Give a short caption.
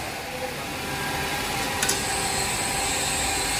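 Machine-shop lathes running: a steady mechanical hum with held whining tones. A few sharp metal clanks break in.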